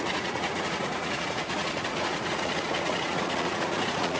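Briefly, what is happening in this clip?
Aircraft piston-engine start-up sound played by the sound unit of a 1/72 scale Fairchild C-119G Flying Boxcar model.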